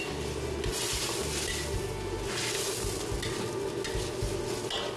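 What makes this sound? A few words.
stir-frying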